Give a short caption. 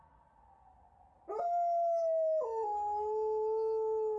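Alaskan Malamute howling.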